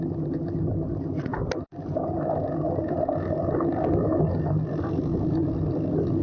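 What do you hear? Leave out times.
Bicycle descending a gravel track, heard from a handlebar-mounted camera: a steady low rumble of wind on the microphone and tyres on loose gravel.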